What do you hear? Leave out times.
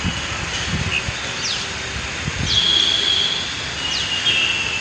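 Outdoor ambience.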